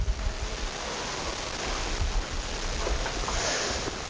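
Wind buffeting the microphone: a loud, steady rushing noise with an uneven low rumble underneath.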